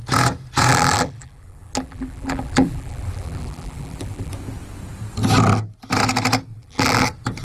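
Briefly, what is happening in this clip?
Hard plastic clicks, knocks and scrapes as a black plastic roof-rail base is handled and pressed onto a truck roof.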